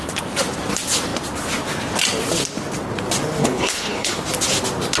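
Open hands slapping against forearms and arms in a fast striking-and-parrying drill: a string of sharp, irregular smacks.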